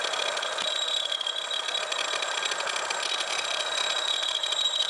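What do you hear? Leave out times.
Home-built mini lathe with a 750 W motor running while a carbide turning tool faces a large back-plate disc held in the chuck: a steady machining whine with a high tone on top.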